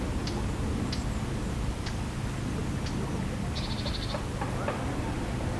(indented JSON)
{
  "title": "Promenade au fil de l'eau, Chem. des Confins, Aix-les-Bains, France - Ambiance du sentier",
  "date": "2022-09-06 12:00:00",
  "description": "Au bord du sentier de la promenade au fil de l'eau. le murmure des feuillages, les bruissements des roseaux agités par la brise, quelques mésanges et merles, les bruits d'un chantier voisin, bateau sur le lac.....",
  "latitude": "45.71",
  "longitude": "5.89",
  "altitude": "242",
  "timezone": "Europe/Paris"
}